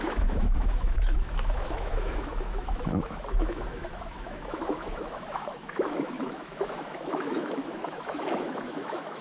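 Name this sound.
wading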